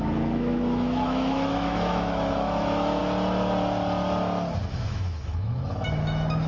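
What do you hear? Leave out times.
Mud truck's engine revving hard as it claws through a deep mud pit, the pitch climbing and falling with the throttle.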